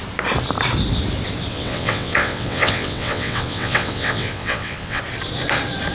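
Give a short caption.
Kitchen knife slicing shallots on a plastic cutting board: faint, irregular taps as the blade meets the board.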